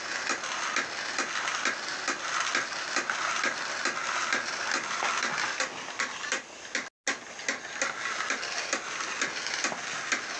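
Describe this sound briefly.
Home-made crawler robot built from an internal DVD drive mechanism, running.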